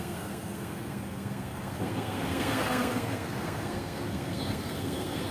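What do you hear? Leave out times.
City road traffic heard from a moving vehicle: steady engine and road rumble.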